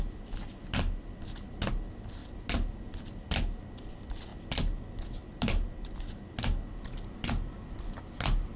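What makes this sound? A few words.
card holders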